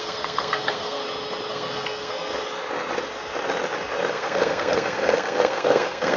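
Electric hand mixer running, its beaters whipping a creamy batter of butter, sugar, eggs and oil in a stainless steel bowl. About three seconds in it grows louder and turns into a rhythmic swishing, a few pulses a second, as the beaters are swept around the bowl.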